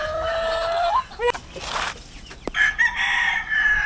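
Roosters crowing: a long crow ends with an upward flick about a second in, and a second, higher-pitched crow starts a little before the three-second mark and is held to the end.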